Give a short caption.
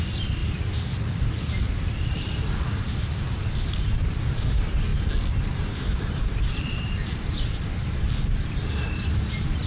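Outdoor ambience: a steady low rumble with many short, faint clicks and brief high chirps scattered throughout.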